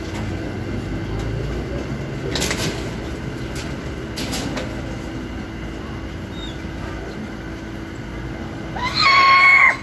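A small owl gives a single short, high-pitched call near the end, under a second long with a slight rise at the start. A steady low hum and two faint knocks come before it.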